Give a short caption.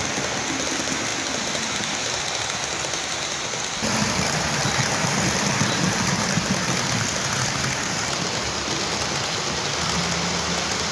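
HO-scale model trains running on a layout.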